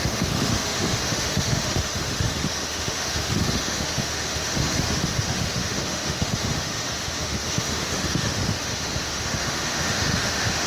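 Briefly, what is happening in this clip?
Engine and road noise of a moving vehicle heard from on board, steady and rumbling.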